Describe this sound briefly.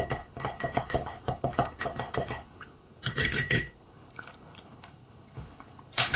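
Teaspoon clinking against crockery.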